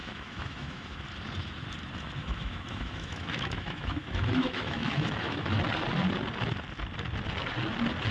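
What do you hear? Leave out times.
Wind buffeting the microphone from a moving vehicle, with a low, uneven rumble of the vehicle and road.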